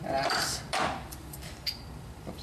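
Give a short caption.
Metal spark plug sockets being handled: a few short irregular clinks and rattles.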